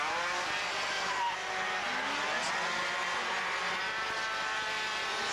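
Several 50 cc two-stroke racing scooters buzzing together as they pass. Each engine's pitch rises and falls as the riders come off and back on the throttle through the corners.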